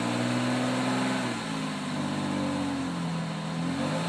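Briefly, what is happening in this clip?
Jeep Wrangler JK's V6 through its stock exhaust.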